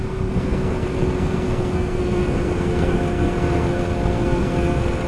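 Yamaha R6 sport bike's inline-four engine running at a steady cruising speed, its pitch holding level, over a steady rush of wind noise.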